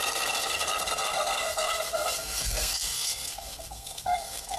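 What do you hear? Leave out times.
White filling squirting and sputtering out of the cut tip of a squeezed rubber balloon.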